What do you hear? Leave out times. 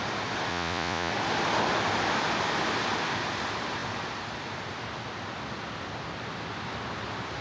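Ocean surf breaking on a sandy beach.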